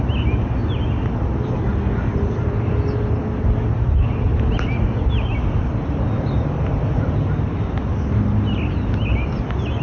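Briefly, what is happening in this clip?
Outdoor ambience: small birds chirping in short clusters of calls, over a steady low rumble.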